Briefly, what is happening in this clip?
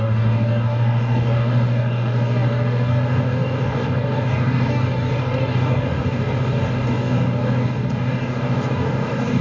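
Diesel locomotive engine running hard under steady power, loud and continuous.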